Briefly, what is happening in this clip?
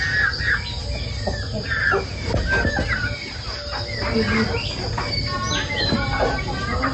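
Birds calling with short, scattered chirps over a steady high-pitched insect hum, with a few faint knocks.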